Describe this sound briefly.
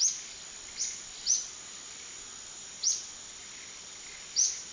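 Outdoor natural ambience.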